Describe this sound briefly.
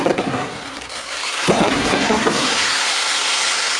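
Startrade Showbox L5, an F4 compound fireworks cake, firing.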